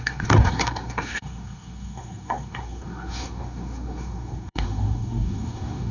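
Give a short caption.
Handling of a plastic thermal label printer and its cables: scattered sharp knocks and clicks as plugs are fitted and the unit and its lid are moved.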